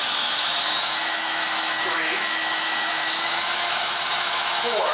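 DeWalt compact router on a Shapeoko 3 CNC running with a steady whine, its speed dial being stepped up through the low settings; the pitch steps up a little about a second in. A short swooping sound comes twice, about two and five seconds in.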